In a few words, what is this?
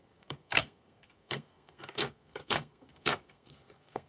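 slime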